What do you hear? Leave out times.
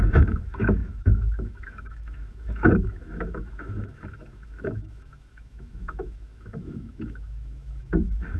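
Wind buffeting the microphone and choppy waves slapping against a small boat's hull, with frequent short knocks and splashes throughout. A faint steady high whine comes and goes.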